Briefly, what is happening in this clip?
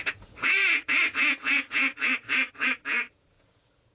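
A series of about nine evenly spaced duck quacks.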